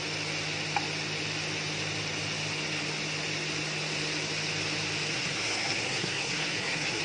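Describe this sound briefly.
Paneer cubes with capsicum and onion pieces sizzling in oil on a hot grill pan, with a few light spatula scrapes as the pieces are turned and a steady low hum underneath.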